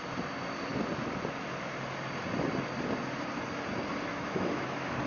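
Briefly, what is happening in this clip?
1999 Ford F-Series mechanics truck's engine running steadily while its National N80 crane moves the boom, with scattered irregular clunks.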